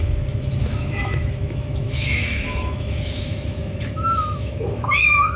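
Kitten mewing: a short mew about three and a half seconds in, then a louder, higher mew near the end, over soft scuffling of kittens wrestling on a rag rug.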